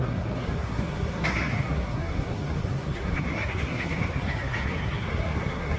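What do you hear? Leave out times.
Bird calls over a steady low outdoor rumble.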